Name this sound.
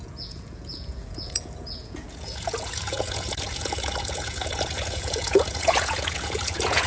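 water splashing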